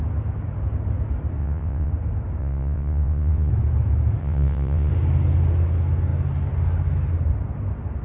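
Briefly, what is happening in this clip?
Low outdoor background rumble.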